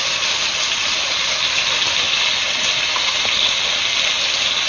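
Prawns sizzling in masala in a pot on the stove: a steady frying hiss with a few faint ticks.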